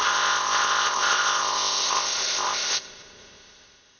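AC TIG arc buzzing on aluminium from a Longevity Tigweld 200EX, its AC set to 100 Hz, pulsing about twice a second between 125 and 50 amps. The arc cuts off suddenly about three seconds in as the pedal is released.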